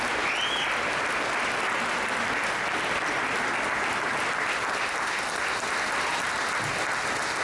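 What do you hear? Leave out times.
Large audience applauding, a dense, steady clapping that holds at one level throughout.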